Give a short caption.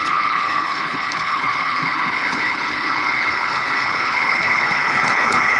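Hornby HM7000 sound decoder in a Dapol Class 73 model locomotive, playing the electric-mode sound through the model's speaker: a steady electric whine and hum.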